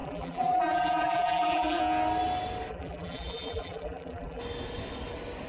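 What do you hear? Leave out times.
Electric local train (EMU) running past on the tracks with a steady rumble.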